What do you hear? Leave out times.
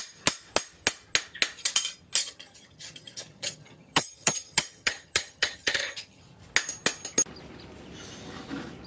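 Hand hammer striking a forked steel knife blade on a post anvil, forging it.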